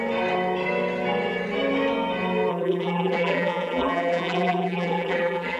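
Church bells rung full-circle in change ringing, from a ring recast by John Taylor's of Loughborough. The strokes follow one another in a steady, unbroken rhythm, each bell's ringing tone overlapping the next.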